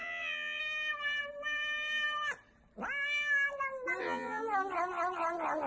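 Cat meowing in two long, drawn-out yowls: the first held at a steady pitch for about two seconds, the second, after a brief pause, longer and sliding slowly down in pitch, growing rough near the end.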